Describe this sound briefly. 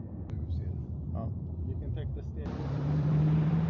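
Low rumble of a car ride through traffic, cut together from several short pieces that change abruptly.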